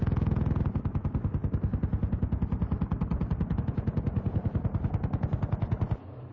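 A machine gun firing one long continuous burst of rapid, evenly spaced shots that cuts off suddenly near the end.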